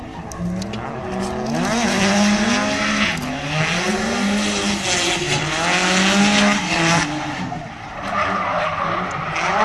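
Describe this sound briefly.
Drift car engine revving up and down over and over, with tyres squealing and skidding as it slides.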